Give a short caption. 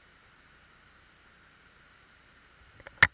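A steady, even hiss.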